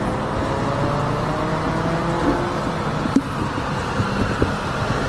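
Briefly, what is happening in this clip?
Car engine and road noise heard from inside the cabin.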